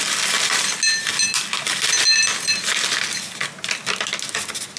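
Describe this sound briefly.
Kitchen dishes and utensils handled: scattered separate clinks and knocks.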